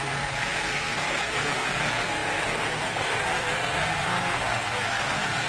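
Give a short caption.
HO scale model trains running on the layout: a steady rattling rumble of small wheels on rail.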